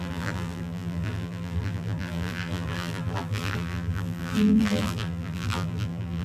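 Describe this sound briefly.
Hands handling a clipped fabric handbag and its lining.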